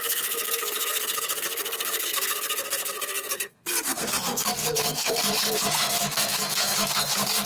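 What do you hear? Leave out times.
Hand hacksaw cutting through a brass bar about a quarter inch (6 mm) thick held in a vise: steady back-and-forth sawing strokes with a ringing tone from the metal.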